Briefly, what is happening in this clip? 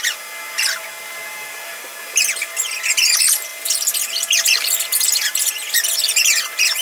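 Rubber unicycle tyres squeaking against a polished hall floor: many short, irregular high-pitched squeaks and chirps as the riders pivot and turn. A faint steady hum sits underneath.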